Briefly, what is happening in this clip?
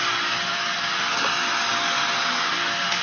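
Upright vacuum cleaner running over carpet, its motor giving a steady whine under a continuous rush of suction as it picks up dirt and debris.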